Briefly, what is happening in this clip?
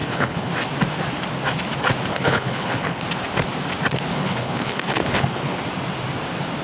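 A knife blade scraping and cutting at a dry tinder bundle in short, irregular strokes.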